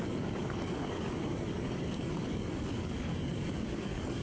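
Steady rush of wind buffeting the microphone on a motorcycle at around 200 km/h, with the bike's engine drone buried under it.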